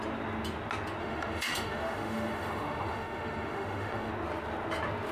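Steel mesh strainer clinking against a steel pot, three short sharp knocks about one to one and a half seconds in, as a cloth bundle of chhena is twisted and pressed to squeeze out the whey.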